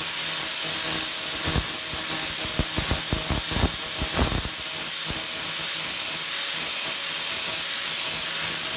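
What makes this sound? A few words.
angle grinder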